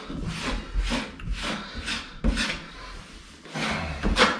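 Metal drywall taping knife scraping wet joint compound across the paper face of a butterfly patch on a drywall wall, in a series of short wiping strokes with a brief pause a little past the middle.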